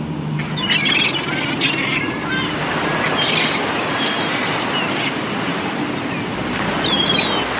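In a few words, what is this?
birds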